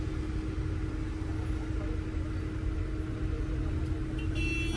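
Car cabin noise from inside a car moving slowly in city traffic: a steady low rumble of engine and road with a constant hum. Near the end a brief high-pitched tone sounds from outside.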